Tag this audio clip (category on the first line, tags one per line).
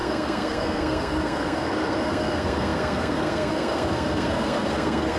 Soundscapes > Urban
tram
vehicle